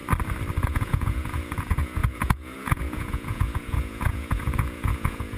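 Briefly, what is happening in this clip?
Dirt bike engine being ridden, its pitch rising and falling as the throttle is worked on and off, heard close up from a helmet-mounted camera.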